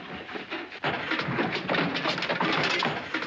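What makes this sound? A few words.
footsteps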